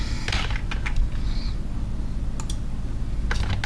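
A few separate clicks from a computer keyboard and mouse, spaced out over a steady low hum.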